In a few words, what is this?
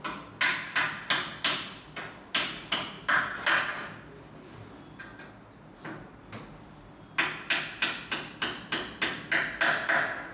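hammer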